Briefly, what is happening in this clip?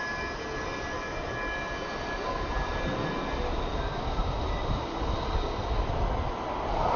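Stockholm metro (tunnelbana) train running through the station.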